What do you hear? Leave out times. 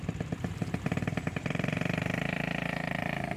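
Motorcycle engine running close by with a quick, even beat.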